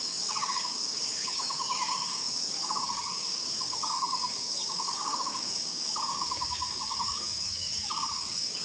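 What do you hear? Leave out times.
A barbet calling.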